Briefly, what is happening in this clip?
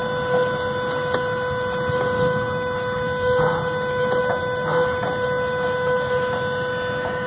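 Yamaha F250 outboard's electric fuel pump, cycled from a diagnostic computer with the engine stopped, pushing fuel through the vapor separator tank and out a sampling hose to flush water from the fuel system: a steady whine.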